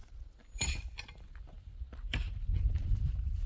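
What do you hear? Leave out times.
Chopping.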